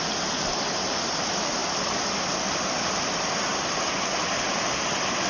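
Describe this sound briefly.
Garden waterfall: water splashing down a series of stepped stone ledges into a pond, a steady rushing hiss.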